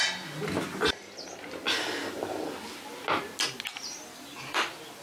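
A metal pot lid clatters onto a tiled floor and rings briefly as it settles, followed later by a few sharp clicks.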